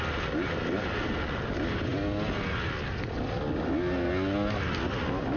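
Off-road dirt bike engines revving hard, their pitch rising again and again with more than one engine heard at once.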